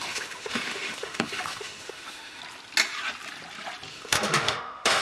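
Long metal spatula stirring cubes of green jackfruit in water in a large aluminium pot, the water sloshing, with a few sharp knocks, the loudest about two and a half seconds in.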